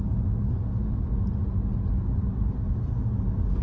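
Steady low road rumble and tyre noise inside the cabin of a BMW electric car driving at speed.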